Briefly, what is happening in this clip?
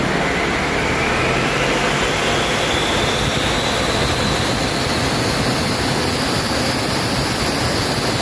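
Detroit Diesel DD5 inline-four turbo diesel engine idling on a test stand.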